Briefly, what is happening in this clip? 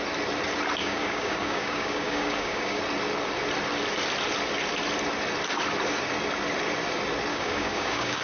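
Swimming pool water trickling and circulating steadily over a faint steady hum, with a few light knocks.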